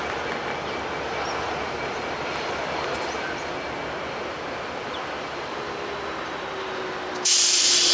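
Diesel-electric freight locomotive hauling a coal train as it approaches, with a steady rumble. About three-quarters of the way in comes a sudden loud hiss that fades over about a second.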